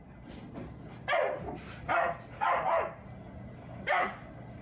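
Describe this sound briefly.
A dog barking in play: a string of about six short, sharp barks at irregular intervals, the last one weaker.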